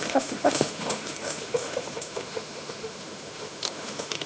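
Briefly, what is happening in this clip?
Scuffling as a dog and a rooster spar on dirt and gravel.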